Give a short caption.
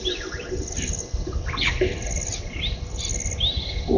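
Natural bushveld chorus of wild birds calling.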